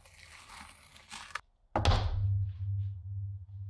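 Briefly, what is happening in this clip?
Rust-Oleum gloss enamel aerosol can being shaken.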